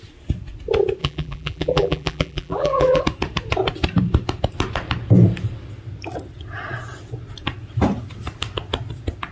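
Domestic cat giving several short calls over a run of quick clicks and taps. About four and a half seconds in, a single heavy thump, a cat landing on a sideboard, is the loudest sound.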